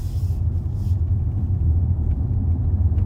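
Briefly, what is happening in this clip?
Inside a moving car: a steady low rumble of engine and road noise, with a few faint light clicks scattered through it.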